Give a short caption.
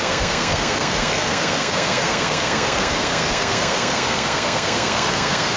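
River in full flood pouring over small waterfalls: a steady, loud rush of water, with a few brief low thumps.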